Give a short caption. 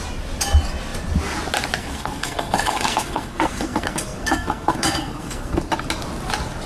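Metal kitchen utensils clinking and knocking against dishes and pans in a quick, irregular series of sharp clinks.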